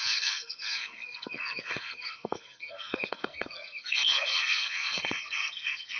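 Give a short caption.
Many wild birds chirping and calling over one another in a steady morning chorus.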